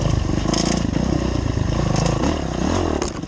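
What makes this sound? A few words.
dirt bike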